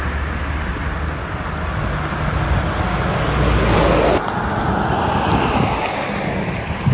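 Wind buffeting the microphone, a steady low rumble, with road traffic in the background. The noise swells until it cuts off abruptly about four seconds in, then goes on in gusts.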